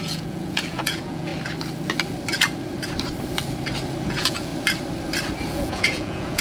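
Steel spatula scraping and clanking against a black wok as fried rice is stirred and tossed, with sizzling. The sharp metallic clanks come irregularly, one or two a second, over a steady low hum.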